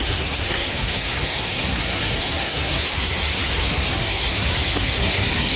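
Steady outdoor background noise: an even hiss with a low, unsteady rumble and no distinct events.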